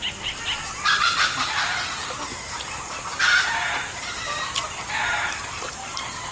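Domestic chickens calling, including a rooster crowing, with three calls a couple of seconds apart over a steady high-pitched hiss.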